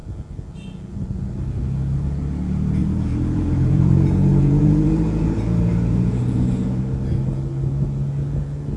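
A motor vehicle's engine rumble that swells up about one and a half seconds in, is loudest around three and a half to four and a half seconds in, then slowly eases off, as a vehicle passing by.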